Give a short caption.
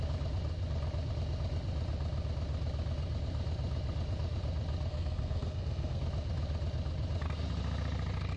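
2013 Harley-Davidson Softail Deluxe's V-twin, fitted with Vance & Hines Straight Shots slip-on mufflers, running steadily under way.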